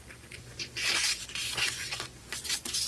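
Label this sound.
paper pages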